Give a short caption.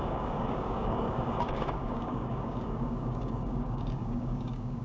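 Road and engine noise inside a moving car, picked up by a dashcam.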